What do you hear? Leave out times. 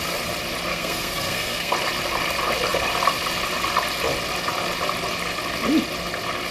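Hot oil bubbling and sizzling steadily around battered cod in an electric deep fryer, with a few light clicks along the way.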